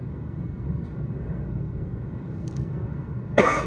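Steady low room hum, with a couple of faint clicks about two and a half seconds in, then a short, loud cough near the end.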